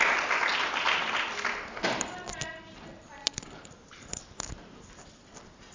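Lecture-hall audience applauding, the clapping dying away about two seconds in. Faint voices and a few scattered knocks follow.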